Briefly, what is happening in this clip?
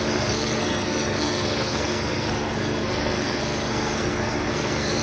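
MultiCam CNC router cutting cell-cast acrylic sheet: the spindle and the dust-collection vacuum on its head run together as a loud, steady machine drone with a held whine.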